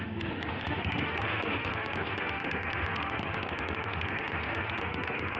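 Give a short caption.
Audience applauding.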